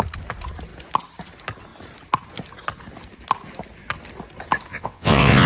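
A horse's hooves clip-clopping at a walk on an asphalt road, irregular sharp clicks a couple of times a second. Near the end comes a loud, short rush of noise, the loudest sound.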